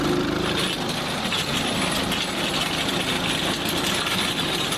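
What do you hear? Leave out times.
Small engine of a kids' ride-on tractor running steadily under load as it drags a plow through dry dirt, with the plow's tines clattering and scraping over the ground.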